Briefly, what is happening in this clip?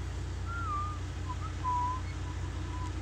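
Someone whistling a few short notes that slide up and down.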